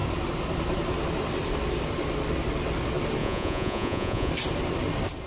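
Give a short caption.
Steady mechanical hum and whir with a low rumble.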